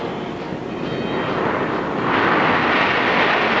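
Engine noise of a small military training aircraft on its take-off run, a steady rushing that grows louder and brighter from about halfway through as the aircraft lifts off.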